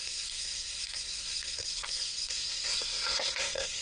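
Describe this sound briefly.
Steady hiss with scattered sharp clicks and taps, bunched in two clusters, from an action camera sealed inside its clear waterproof housing. The case shuts out most outside sound, leaving the recording's own hiss and the knocks of hands handling the housing.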